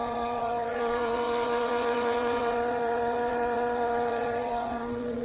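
Farm machinery running steadily, its engine hum carrying a steady high whine.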